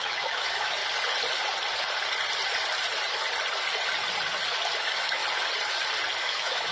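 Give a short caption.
Waterfall: a steady, unbroken rush of falling and splashing water, its sound mostly high with little deep rumble.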